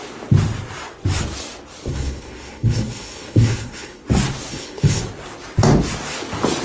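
Footsteps walking over a floor strewn with debris, about one step every three-quarters of a second, each with a scuff of grit and paper underfoot.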